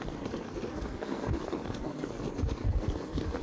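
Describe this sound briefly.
Electric fat bike riding through snow: a steady crunching rumble from the tyres, broken by irregular low thumps.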